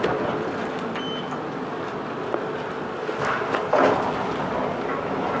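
Otis Gen2 traction elevator car running: a steady hum, a sharp click about two and a half seconds in, and a couple of knocks around four seconds in.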